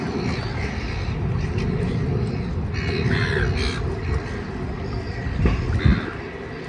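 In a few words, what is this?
wind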